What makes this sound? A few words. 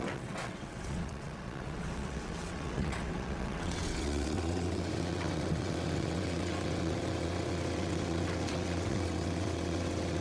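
garbage truck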